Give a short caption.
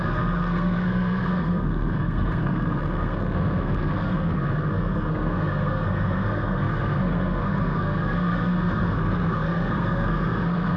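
Dirt-track race car engines revving and passing at speed, their pitch rising and falling.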